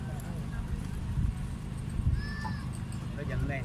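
Open-air rooftop ambience: a steady low rumble of wind on the microphone under faint, distant voices. A short, high, arching whistle-like call comes about two and a half seconds in, and a few brief chirpy calls come near the end.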